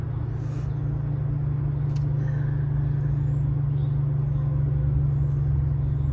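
A steady low mechanical hum, with a couple of faint clicks and rustles as cherry tomatoes are picked off the vine by hand.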